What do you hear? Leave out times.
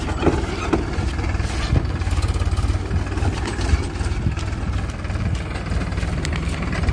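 Powertrac Euro 50 tractor's diesel engine running steadily under load while it drives a rotavator through dry soil.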